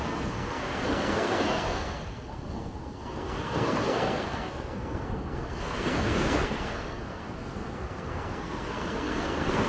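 Sea waves breaking and washing onto a beach, the surf rising and falling about four times, every two to four seconds. Wind buffets the microphone with a steady low rumble underneath.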